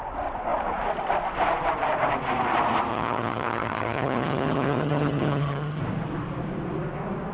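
F-16 fighter jet's engine noise sweeping past, swelling for the first few seconds and then dropping in pitch and fading as the jet pulls away.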